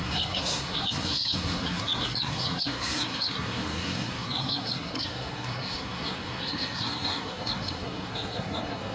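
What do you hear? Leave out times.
Young chickens (chicks) peeping: many short, high chirps scattered throughout.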